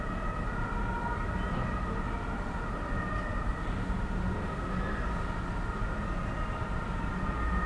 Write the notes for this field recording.
Vormittägliche Ruhe am Meeting-Point in der Gartenstrasse / Seniorenstift